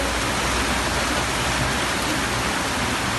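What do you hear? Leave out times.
Heavy rain pouring down with floodwater running along a street.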